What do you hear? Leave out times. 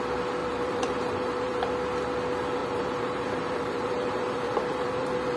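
Portable induction cooktop running under a pan of curry, giving a steady hum with a fixed tone from its cooling fan and coil. A few light clicks of a wooden spoon against the pan come later on.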